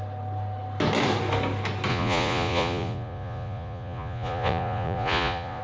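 A running oven hums steadily while a baking dish is slid onto the metal oven rack with a clattering scrape. Near the end the oven door shuts with one sharp bang, after a small click.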